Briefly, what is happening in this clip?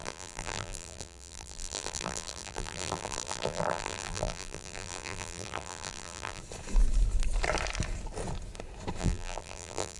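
Reformed gym chalk bars being crushed and crumbled between the fingers: continuous gritty crunching and crumbling of chalk chunks and powder, with a few sharper cracks as pieces break.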